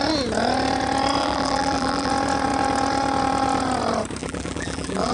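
A voice drawing out one word into a long held note for about four seconds, with a brief rise and fall in pitch at its start. After a short pause a second drawn-out call begins, rising and then falling in pitch.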